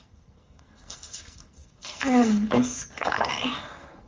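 A woman's brief murmured voice, falling in pitch, about two seconds in, followed by paper rustling as a large sheet of scrapbook paper is handled.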